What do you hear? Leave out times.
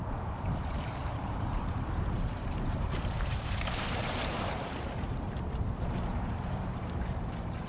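Small waves washing against the rocks of a stony shoreline, with wind rumbling on the microphone.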